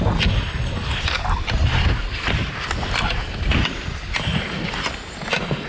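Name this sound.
ski poles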